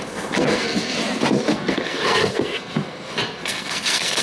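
Rigid cardboard gift box being opened by hand: the lid is pulled off and the padded insert inside is handled, giving irregular scrapes and soft knocks.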